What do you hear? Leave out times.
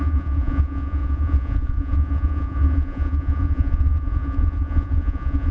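Pilot boat's engines running steadily under way: a heavy low rumble with a steady hum and a thin, slightly wavering whine.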